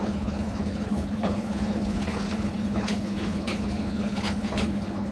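Spoons clicking and scraping against plates now and then as people eat, over a steady low hum in the room.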